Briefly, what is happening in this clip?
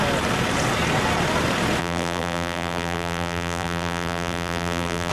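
Steady outdoor road noise of traffic and idling vehicles with scattered faint voices.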